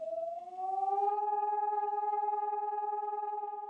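Recorded civil-defence warning siren tone from a PASS Medientechnik loudspeaker system's instant player. The wail rises in pitch over the first second or so and then holds steady over a second, lower tone. It grows louder as the volume fader is pushed up.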